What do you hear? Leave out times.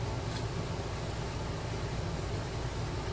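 A steady low hum.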